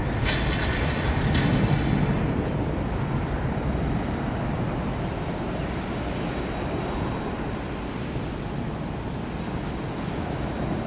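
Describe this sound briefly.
Airbus A321-211's CFM56 turbofan engines at takeoff thrust: a loud, steady roar with a high whine as the jet rolls past. It eases slowly as the aircraft lifts off and climbs away.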